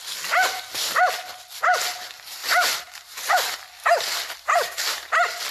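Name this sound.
dog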